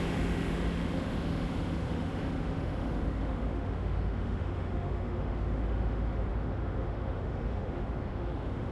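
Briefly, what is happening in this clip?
Loaded Panamax bulk carrier passing close, its engines droning steadily with several low hum tones.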